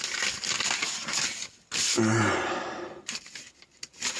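Folded paper road map being opened out and handled, crinkling and rustling in quick irregular bursts, loudest about two seconds in.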